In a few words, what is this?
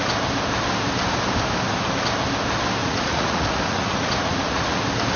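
rain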